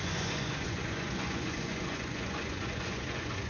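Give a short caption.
Tractor diesel engine idling steadily.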